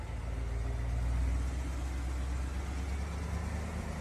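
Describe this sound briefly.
2023 GMC Sierra AT4X pickup's engine running as the truck drives past and away, a low, steady rumble.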